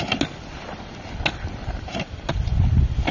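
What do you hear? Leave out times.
A series of short, sharp knocks or clicks at irregular intervals, about ten in all.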